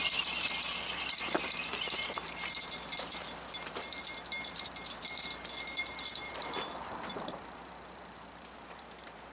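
Fishing reel clicking rapidly with a high metallic ringing as line is worked on a hooked catfish. It stops about six and a half seconds in, with one short burst of clicks near the end.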